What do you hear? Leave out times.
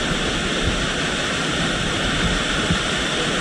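Steady rush of a waterfall: an even hiss of falling, flowing water with no breaks.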